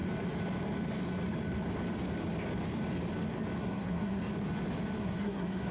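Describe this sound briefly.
Covered hopper cars of a freight train rolling past: a loud, steady rumble and clatter of steel wheels on the rails, with a thin steady ringing tone above it.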